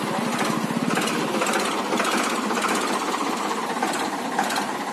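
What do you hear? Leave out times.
Ford 3600 tractor's three-cylinder engine idling with a steady, rapid clatter.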